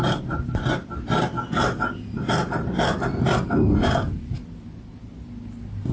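Scissors cutting through folded crepe-viscose fabric: a run of snips, about two or three a second, that stops about three and a half seconds in.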